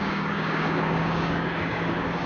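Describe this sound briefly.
Road traffic on the bridge beside the walkway, a steady rush of passing vehicles.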